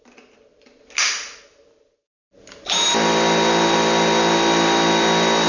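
A single sharp click about half a second in. About halfway through, a Dyson V8 cordless stick vacuum's motor starts and runs steadily: an even hum with a high whine over it.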